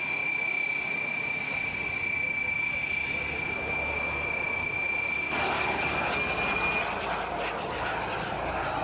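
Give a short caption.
Small jet aircraft passing in flight.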